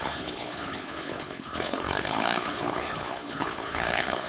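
Yamaha FZ motorcycle's single-cylinder engine revving up and down repeatedly, held on the throttle through a wheelie.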